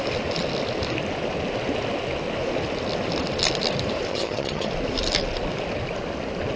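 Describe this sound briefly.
Small mountain stream running steadily over rocks, a shallow riffle.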